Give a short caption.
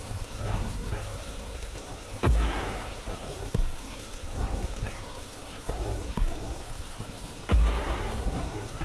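Steady rain-like noise over a low hum.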